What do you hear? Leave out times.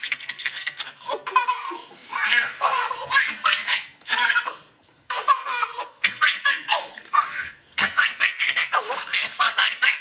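A baby laughing in repeated fits of high-pitched giggles and belly laughs, with short pauses for breath between them.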